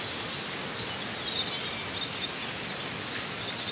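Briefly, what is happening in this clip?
Outdoor ambience of many small birds chirping and calling, with short repeated chirps over a steady hiss.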